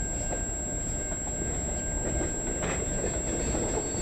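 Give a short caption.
Long freight train of covered hoppers and tank cars rolling past at steady speed: a continuous rumble of wheels on rail, with a few sharp clanks from the cars.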